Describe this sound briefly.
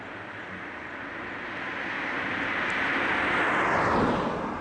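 A motor vehicle passing close by on the road.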